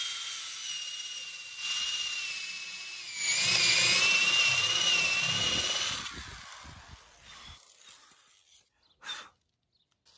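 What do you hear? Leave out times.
Corded electric drill with a spade bit boring holes through a plywood subfloor sheet, in three runs.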